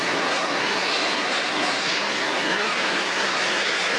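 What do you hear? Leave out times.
Kobelco 350 excavator's Hino six-cylinder diesel running steadily under hydraulic load while the bucket digs into the sand pit, with a constant hiss.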